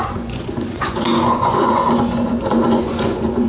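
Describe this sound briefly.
Metal screwdriver clicking and scraping against the metal end cover of an 18-inch cooler motor as its screws are worked loose, with occasional knocks of the motor body on a wooden table.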